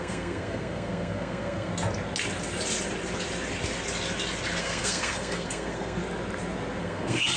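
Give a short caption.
M7 railcar restroom faucet running water into the sink basin, over the steady rumble of the moving train.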